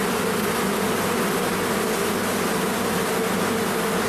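Honeybees on an open hive frame buzzing, a steady hum of several pitches with no break.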